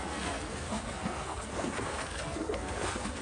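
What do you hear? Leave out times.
Sea waves washing along a rocky shore: a steady rush of water noise, with a few faint knocks.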